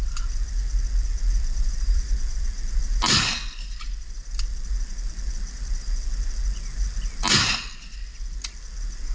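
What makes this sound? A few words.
revolver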